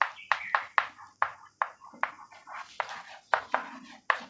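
Chalk writing on a blackboard: a quick, irregular run of short, sharp taps and scrapes, about three a second, as a word is chalked out letter by letter.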